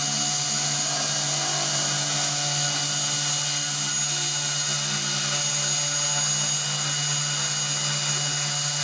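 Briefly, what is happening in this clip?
CNC 3018 desktop router milling MDF: the spindle motor's steady whine with a small end mill cutting the board, running without a break as the machine traces the part.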